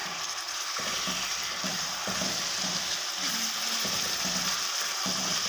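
Raw chicken pieces sizzling steadily in hot oil in a metal wok, with a silicone spatula stirring and scraping them around the pan in irregular strokes.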